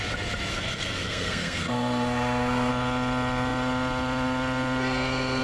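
Gas pocket bike's small engine running hard under throttle, extremely loud, with wind noise. About two seconds in, a rougher, weaker engine note gives way to a steady held drone.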